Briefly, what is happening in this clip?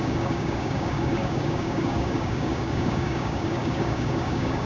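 Kenmore Ultra Fabric Care top-load washing machine running with a steady motor hum and whir that holds constant throughout.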